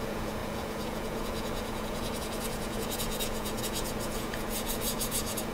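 Small round watercolor brush stroking over wet watercolor paper: a faint run of quick, scratchy strokes, about four a second, starting about one and a half seconds in and stopping near the end.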